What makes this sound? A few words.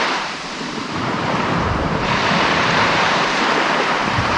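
sea waves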